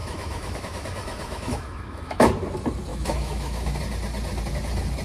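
BMW hatchback engine running low and steady beside flood water, with a sharp knock about two seconds in, after which the engine's hum is louder and steadier.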